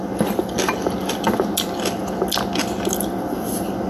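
Close-up eating sounds: a mouthful of raw cornstarch being chewed, with a few faint, sharp crackling clicks spread through it.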